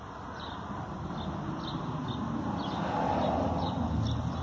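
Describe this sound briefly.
Garden birds chirping in many short, high calls throughout.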